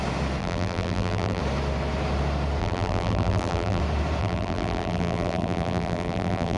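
Intercity bus's diesel engine and exhaust heard from inside the cabin: a steady low growl ('ngorok'), which turns into an even throbbing pulse near the end.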